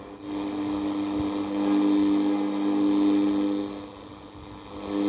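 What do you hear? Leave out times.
Radio receiver built on a Sony CXA1619 chip, heard through its speaker while being tuned across the medium-wave band.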